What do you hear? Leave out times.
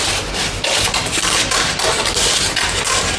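Scissors cutting through a sheet of black paper: a series of faint, irregular snips.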